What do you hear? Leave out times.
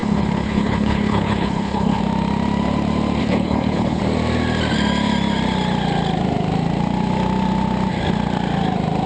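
Racing go-kart engine running hard.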